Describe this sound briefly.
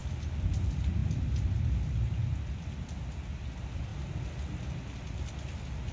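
Steady rain falling, a continuous hiss of drops.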